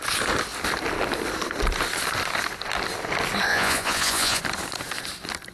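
Irregular rustling, crinkling and scraping with many small clicks, from someone crawling and shifting about in a crawl space under a house.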